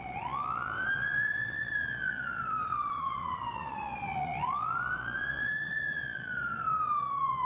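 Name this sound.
siren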